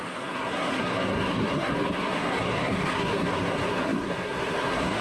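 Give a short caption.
FMWORLD Bimo X rice combine harvester running under load: engine and threshing machinery droning steadily.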